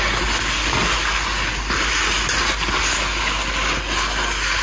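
Paper towel rubbing over the inside of a stainless steel electric skillet, a steady scrubbing with a light click about two and a half seconds in.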